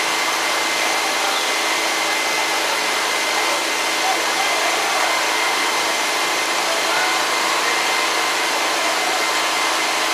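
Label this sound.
background voices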